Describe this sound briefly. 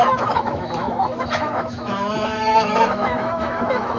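A crowded flock of laying hens (Rhode Island Reds, Black Australorps, barred Plymouth Rocks) clucking and calling over one another, with a faint steady hum underneath.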